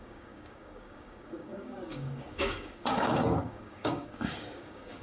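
Small plastic clicks and handling noise as a lithium coin cell is pressed into the plastic battery holder of a Mitutoyo Digimatic indicator. There are sharp clicks about two and four seconds in, and a louder scraping rustle about three seconds in.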